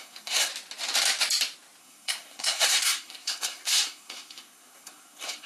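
Plastic clacks and clicks of a Nerf Elite Retaliator's priming slide and mechanism being worked, in several quick bursts with the loudest clack about three and a half seconds in and fainter clicks after. The blaster has jammed after an attempt at rapid fire.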